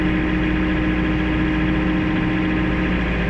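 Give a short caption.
Farm tractor's engine running at a steady, unchanging speed while it pushes a disabled pickup truck along a gravel road.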